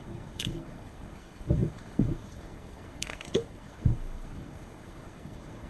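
Small tabletop handling noises: a few soft thumps and sharp clicks as mugs and a small plastic bottle of coffee concentrate are picked up and handled.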